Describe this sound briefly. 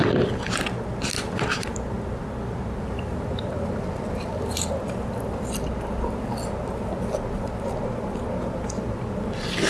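Close-miked eating sounds.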